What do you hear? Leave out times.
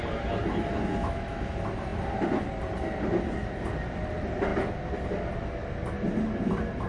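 Interior running sound of a Keikyu 600 series EMU with Mitsubishi GTO-VVVF (1C4M) control: a steady rumble under the inverter and traction-motor tones, which slowly fall in pitch as the train slows.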